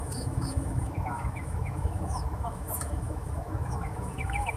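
Outdoor ambience: a steady low rumble with scattered short, high bird chirps, a few of them in quick little clusters.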